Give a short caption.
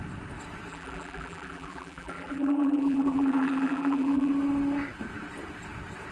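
Old rod-pump oil well working: the polished pump rod rubbing and clanking through its oily stuffing box.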